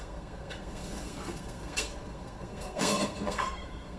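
A few scattered clinks and clatters of kitchen utensils, the loudest about three seconds in and a sharper clink just before the end.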